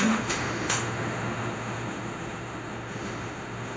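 Hands handling small objects on a workbench: a short scrape or knock, then two light clicks, all within the first second, followed by faint room tone.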